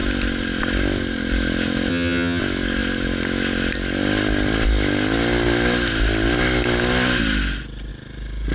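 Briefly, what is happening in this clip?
Xmotos XB33 140cc pit bike's single-cylinder four-stroke engine being ridden hard off-road.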